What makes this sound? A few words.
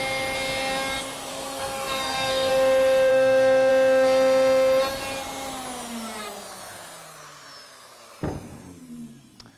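router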